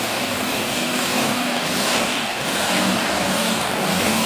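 Holden HQ sedan's engine running steadily as the car rolls slowly past.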